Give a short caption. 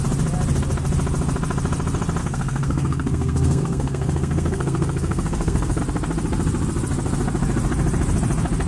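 Helicopter engine and rotors running steadily with a strong low hum, no let-up in level.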